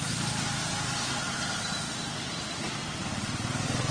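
A steady low engine rumble with an even hiss over it, growing slightly louder near the end.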